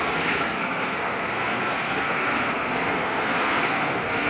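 Steady ballpark crowd murmur heard through an old radio broadcast recording, with even background hiss and no distinct events.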